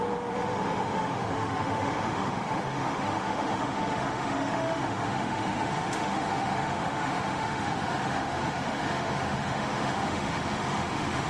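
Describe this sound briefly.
Denford Viceroy 280 VS variable-speed lathe running under power with a steady mechanical whine.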